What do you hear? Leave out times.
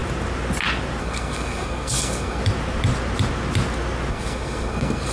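Scattered small metal clicks and taps.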